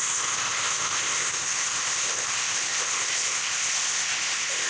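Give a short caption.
N-gauge model train running on its track: a steady high-pitched whir and hiss of the motor and wheels on the rails, with fine clicking over the rail joints.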